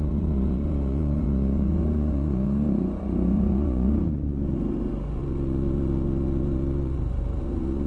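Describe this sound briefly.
Suzuki V-Strom 650's V-twin engine pulling on the move: its pitch climbs, drops and climbs again through gear changes.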